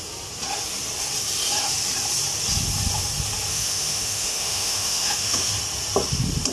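Ginger-garlic paste, green chilli paste and whole spices sizzling in a hot nonstick pan, a steady hiss that gets louder about a second in. Near the end a spatula scrapes and taps against the pan a few times.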